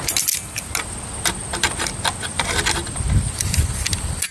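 Sharp metallic clicks and light scraping of 16-gauge steel wire being twisted tight with vice grips around a sapling, in an uneven run: a quick cluster of clicks about half a second in, scattered ticks through the middle, and one sharp click near the end.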